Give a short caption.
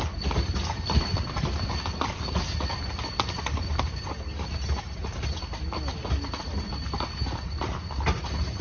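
Carriage horse's hooves clip-clopping steadily on the road, a continuous run of short knocks over a steady low rumble.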